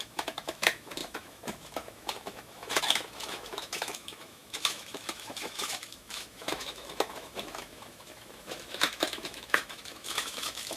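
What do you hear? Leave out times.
Plastic shrink wrap and cardboard packaging of a trading-card box crinkling and tearing under the hands, in irregular crackles and small clicks.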